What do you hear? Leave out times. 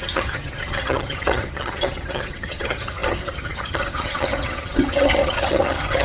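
Water being poured from a glass carafe into the reservoir of an electric drip coffee maker: a faint, steady trickle with a few small ticks.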